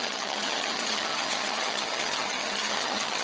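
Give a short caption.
HO-scale model goods train of tank wagons running up a layout helix: its wheels roll with a fine rapid clicking over the track, over a faint steady motor hum.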